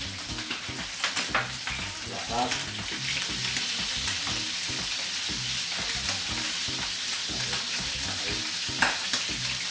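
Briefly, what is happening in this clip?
Rabbit pieces frying in olive oil in a paella pan.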